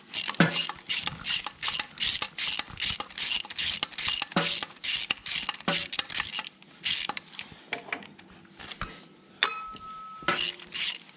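Hand socket ratchet wrench clicking in quick runs of about four clicks a second, with short pauses between runs, as it is swung back and forth to back bolts out of a tractor's axle housing.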